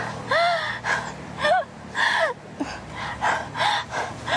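A woman crying in short sobbing wails, about two a second, each one rising and then falling in pitch, with gasps between them.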